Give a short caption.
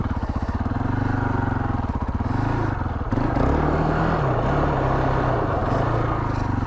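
KTM 525 XC quad's single-cylinder four-stroke engine running at low revs with its separate firing pulses audible.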